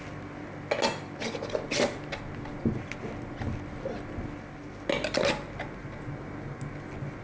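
Metal canning lids and screw bands clinking against glass bowls and mason jars while jars are lidded and bands screwed on. There is a sharp clink about a second in, another a second later, and a quick cluster of clinks a little past the middle.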